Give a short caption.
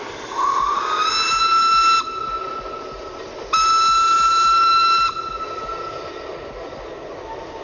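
Narrow-gauge steam train running and drawing gradually closer.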